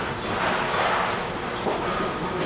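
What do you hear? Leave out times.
A dog whining faintly over the hum of an indoor hall.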